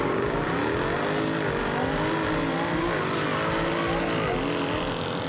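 A performance car engine accelerating hard through the gears: its pitch climbs steadily, then drops back at an upshift about every second and a half, three times.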